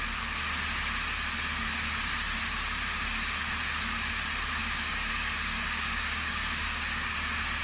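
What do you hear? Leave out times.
Light aircraft's piston engine and propeller running steadily in flight, heard from inside the cabin as a constant loud low hum under an even rush of airflow hiss.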